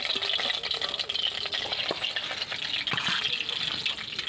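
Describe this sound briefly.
Hot oil sizzling in a kadai as fried tilapia pieces are lifted out with a flat metal spatula, with scattered light scrapes and taps of the spatula against the pan over a steady hiss.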